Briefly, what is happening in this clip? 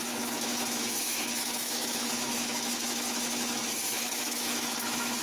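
Electric drum-type drain cleaning machine (sewer snake) running steadily with a constant motor hum, its spinning steel cable rattling and clicking inside the drain line as it cuts through tree roots clogging the sewer.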